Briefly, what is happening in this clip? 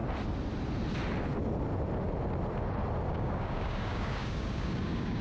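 Wind rushing over the microphone under an open parachute canopy.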